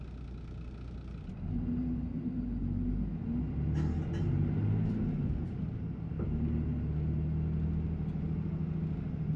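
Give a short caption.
Isuzu Erga Mio city bus (PDG-LR234J2) with its four-cylinder turbodiesel idling.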